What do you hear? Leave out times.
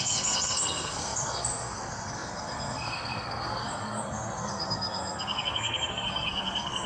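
Songbirds singing short repeated trilling phrases, one after another, over a steady rushing background.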